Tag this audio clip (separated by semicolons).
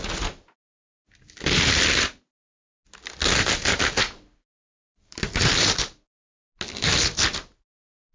paper-rip; paper-tear; spiral-notebook; paper; rip; tear